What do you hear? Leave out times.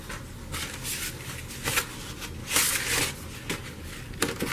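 Paper rustling in several short, soft brushes as a stack of Daniel Smith watercolour dot sample cards is handled and leafed through.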